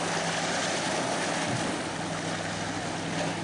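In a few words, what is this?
waves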